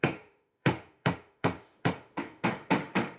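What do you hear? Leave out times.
A claw hammer tapping the plastic handle of a screwdriver used as a chisel, driving it into a small piece of wood on a tabletop.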